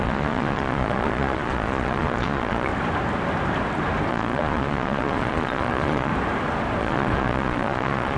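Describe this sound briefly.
Heavy rain falling steadily during a thunderstorm, with thunder rumbling.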